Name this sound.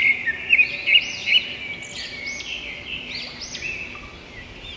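bird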